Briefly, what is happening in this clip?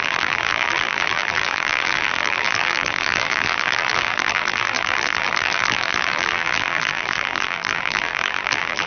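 Audience applauding.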